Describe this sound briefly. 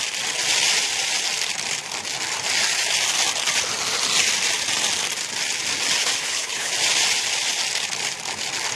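Dry sand trickling from a pipe into a plastic toy truck's bed, a steady crackling hiss that swells and eases but never stops.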